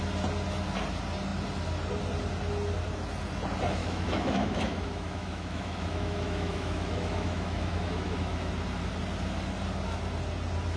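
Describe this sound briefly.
Hitachi crawler excavator's diesel engine running steadily under work, with a few sharp clatters of rock and the steel bucket as it digs and dumps loads into a dump truck.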